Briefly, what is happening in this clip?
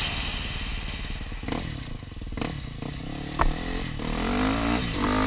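KTM 250 SX-F motocross bike's single-cylinder four-stroke engine under way, rising in pitch again and again as it accelerates, with quieter stretches off the throttle. Wind rushes over the helmet-mounted camera throughout.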